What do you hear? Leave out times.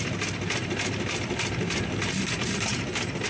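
Home Power Co. one-horsepower air-cooled hit-and-miss gas engine running.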